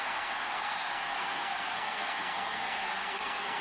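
Stadium crowd cheering steadily for a home-team touchdown.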